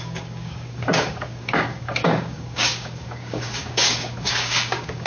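Scattered sharp clicks and clunks of metal parts being handled as the Harley engine is turned by hand for a timing check, over a steady low hum.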